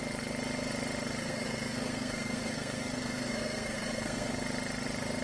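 Honda EU2000i inverter generator's small single-cylinder engine running steadily at an even speed. The machine has a gummed-up carburetor that, by the owner's account, lets it keep running only on choke.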